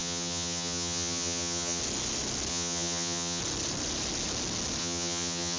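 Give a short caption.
Go-kart engine running at racing speed, heard close from the kart's onboard camera under a steady rush of noise, loud throughout.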